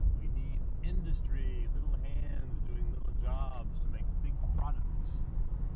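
Car driving at highway speed, heard from inside the cabin: a loud, steady low rumble of road and engine noise, with voices talking over it at times.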